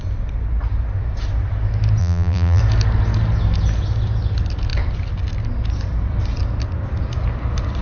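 Cats crunching dry kibble from bowls: a quick, irregular scatter of sharp clicks. Under it runs a steady low rumble, strongest a couple of seconds in.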